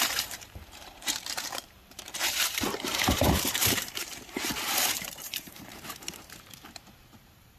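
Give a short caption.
Paper and plastic packaging rustling and crinkling as items are handled out of a box lined with tissue paper and bubble wrap, in three stretches.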